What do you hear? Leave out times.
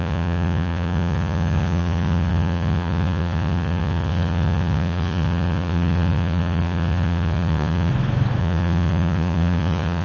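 A steady low rumble, engine-like, with a few faint clicks and knocks.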